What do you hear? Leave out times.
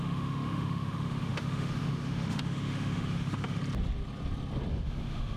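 Boat's outboard motor running steadily at trolling speed, a low even hum.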